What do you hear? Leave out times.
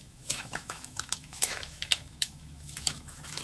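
Sticky black slime being kneaded, squeezed and stretched by hand, with clear slime being worked into it, giving a run of irregular wet clicks and crackles as it folds and pulls apart.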